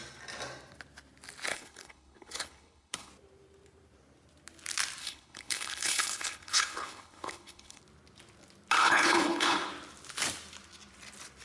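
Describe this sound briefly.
Plastic tubs and bags crinkling and crackling as they are squeezed and tipped out.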